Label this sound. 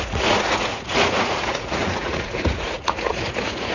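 packing paper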